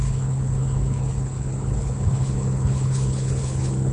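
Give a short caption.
Steady low hum with faint insect chirring, and soft intermittent rustling of chickens scratching through dry leaf litter.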